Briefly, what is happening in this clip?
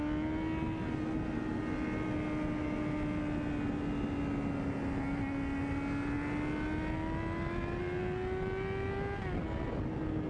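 Yamaha FZ6N's inline-four engine running at road speed.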